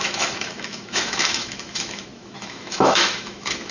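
Small plastic hardware bags of screws crinkling and rattling as they are handled, with irregular clicks and one sharper knock about three seconds in as a bag is set down on the wooden desk.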